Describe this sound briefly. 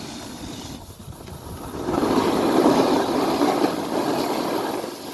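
Snowboard edges scraping and hissing over packed snow as the rider carves down the slope.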